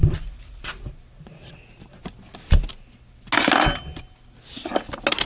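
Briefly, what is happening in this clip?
Scattered clinks and knocks of handling, with metal jingling, as a wrench and gear are picked up and moved.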